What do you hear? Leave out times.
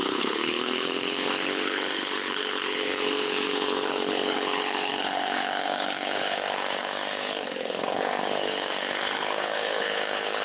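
Monowheel's small engine running.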